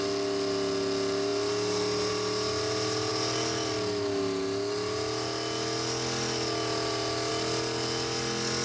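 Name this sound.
car engine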